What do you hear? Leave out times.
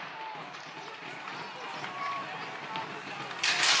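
Black-powder musket volleys.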